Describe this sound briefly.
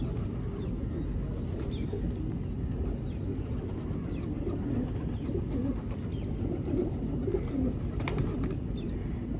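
A flock of feral pigeons cooing continuously, many low calls overlapping.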